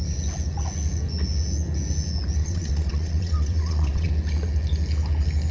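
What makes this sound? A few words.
chirping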